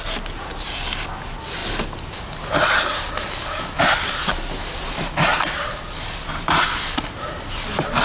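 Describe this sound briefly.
Knife cutting sturgeon on a wooden cutting board.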